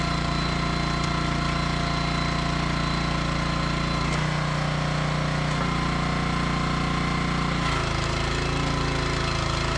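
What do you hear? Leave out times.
Small gas engine of a 27-ton hydraulic log splitter running steadily.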